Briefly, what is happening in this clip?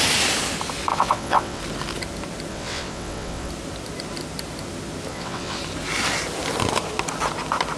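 Soft rustling and scraping.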